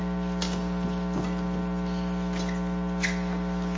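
Steady electrical mains hum in the broadcast audio, with several sharp cracks of badminton rackets hitting the shuttlecock during a rally, the loudest a little past three seconds in.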